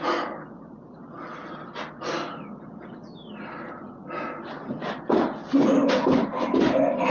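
A man breathing hard and gasping as he recovers between burpees, quietly at first, then louder and choppier with sharp sounds from about halfway through as he starts the next burpee.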